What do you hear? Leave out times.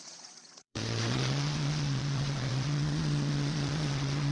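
Jet ski engine running at speed with water and wind rushing past; its pitch rises and eases off a few times as the throttle changes.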